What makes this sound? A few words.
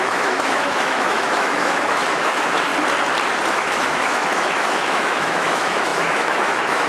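applause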